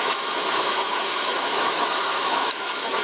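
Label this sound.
pressure washer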